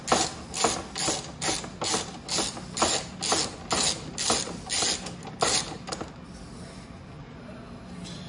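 Ratchet tool clicking at an even pace, about three clicks a second, as a rack bolt is backed out. The clicking stops about six seconds in.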